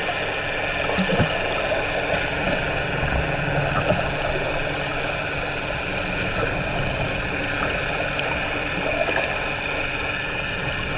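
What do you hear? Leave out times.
Front crawl heard underwater through a camera's waterproof housing.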